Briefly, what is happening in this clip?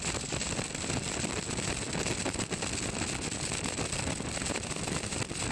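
Caterham Roadsport race car's 1.6-litre Ford Sigma four-cylinder engine running hard at racing speed, heard from an onboard camera with wind rushing over the microphone.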